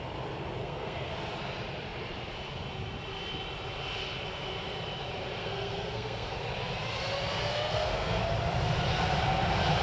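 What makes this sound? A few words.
jet airliner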